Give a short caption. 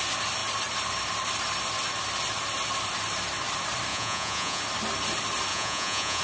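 Automatic sawmill line with twin vertical band saws running: a steady, even mechanical noise with a constant tone in it.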